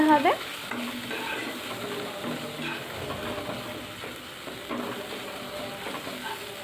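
Onion-and-spice masala sizzling in hot oil in a non-stick kadai while a spatula stirs and scrapes it across the pan, the spices being fried down. A voice is heard briefly at the very start.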